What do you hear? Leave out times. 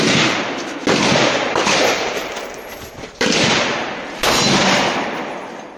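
Rapid semi-automatic .223 rifle fire from a Savage Arms MSR 15 Competition AR-15 with a muzzle brake.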